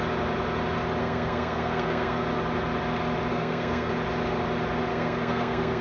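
Steady mechanical hum with several fixed tones over a low hiss, unchanging throughout.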